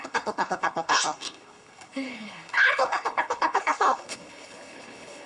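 A four-month-old baby laughing in two bouts of quick, rhythmic pulses, about nine a second: one at the start and another about two and a half seconds in.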